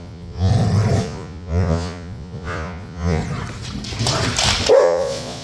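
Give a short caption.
Pit bulls and a Malinois growling and snarling in rough play-fighting over a tug toy, in repeated low growls.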